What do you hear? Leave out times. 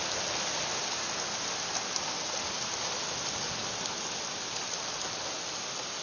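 Heavy downpour in a thunderstorm.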